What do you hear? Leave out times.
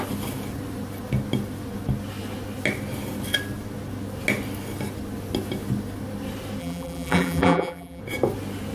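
Kitchen knife cutting mozzarella into cubes, its blade knocking on a glazed ceramic plate: a dozen or so irregular sharp clicks.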